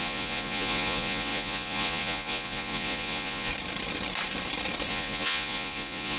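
A "Raindrops" ground fountain firework burning: a steady hiss of spraying sparks with a fine crackle, and two sharp pops a little past halfway, about a second apart.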